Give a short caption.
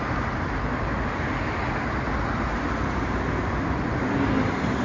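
Steady road traffic on a busy multi-lane road, with cars and buses passing.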